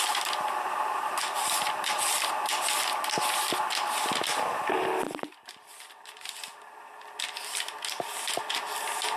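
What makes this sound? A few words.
cat licking paper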